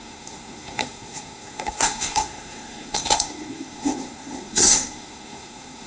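Computer keyboard keystrokes: a handful of short, sharp key clicks at irregular intervals, some in quick pairs or triples, the loudest about four and a half seconds in.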